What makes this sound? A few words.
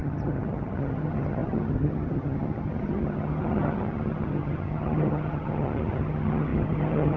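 wind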